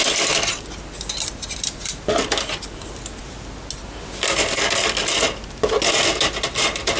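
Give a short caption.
Plastic model kit sprues being shifted and lifted in a cardboard box.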